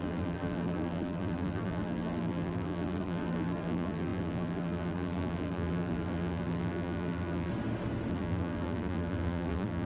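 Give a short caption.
Steady engine and road noise of a vehicle driving slowly.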